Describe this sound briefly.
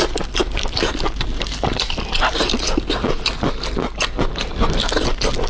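Close-up eating sounds: biting, chewing and wet smacking of saucy braised sausage.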